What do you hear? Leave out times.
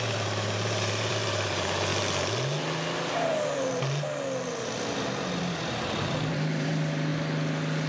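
International Harvester farm tractor's diesel engine under full load, pulling a weight-transfer sled down the track.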